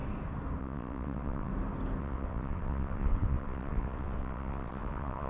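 Wind rumbling on the microphone in uneven gusts, with a string of faint, very high, thin calls from small birds between about a half and two and a half seconds in.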